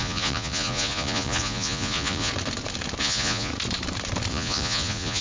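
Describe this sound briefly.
Fireplace fire crackling: a steady stream of irregular small pops and snaps, a few louder than the rest, over a low steady rumble.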